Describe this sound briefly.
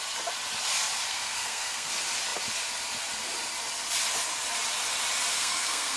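Fresh nettle leaves sizzling and steaming in a hot metal pot over a wood fire: a steady hiss, with a few faint clicks.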